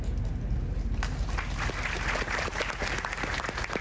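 Audience applauding, starting about a second in and building into a dense patter of many hands, with one person's clapping close by standing out as sharper, louder claps.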